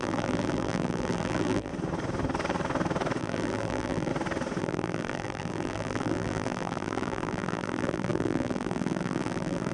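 AH-64 Apache attack helicopter running on the ground with its main rotor turning, taxiing slowly. Its twin turboshaft engines whine under a steady, rapid rotor chop.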